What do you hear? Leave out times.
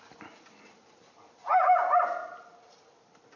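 Schipperke dog barking in short, sharp barks.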